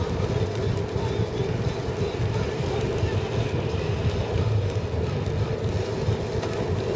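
Steady road noise inside a car's cabin while driving on a rain-wet road: the engine and the tyres on wet pavement make a continuous low rumble.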